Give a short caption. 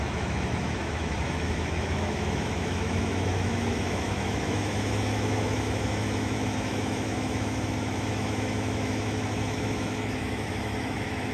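Heavy engine running steadily under a broad noisy wash.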